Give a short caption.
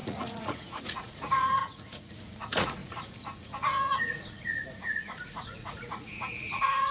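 Chickens clucking in short repeated calls, with a few sharp clicks.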